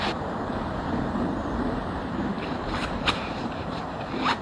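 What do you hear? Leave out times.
Scattered short rustles and scrapes of a backpack and gear being unpacked by hand, over a steady hiss of wind.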